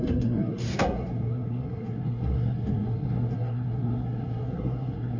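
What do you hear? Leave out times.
Steady low machine hum inside a tower crane's cab while it holds a concrete bucket over the pour, with a few sharp clicks.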